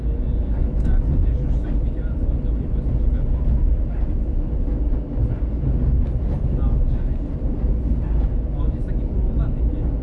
on a train to Poznan
recorded between two stations
2 September 2010, 12:49